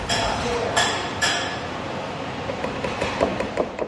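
A few sharp ceramic clinks, three close together early on and a quicker cluster near the end, from a rice paddle knocking against the rim of an earthenware rice pot as the rice is served. Low room murmur runs underneath.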